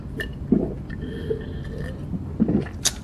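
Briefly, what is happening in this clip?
Close-miked swallowing and gulping as a man drinks from a glass jar, with small wet mouth noises and irregular faint clicks.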